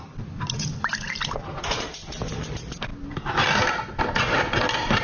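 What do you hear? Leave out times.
Water sloshing and splashing in a small glass pot as plastic toy food is tipped in and stirred with a spoon.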